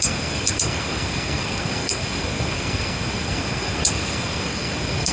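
Computer mouse clicking now and then: about eight short, sharp clicks, some in quick pairs, over near silence.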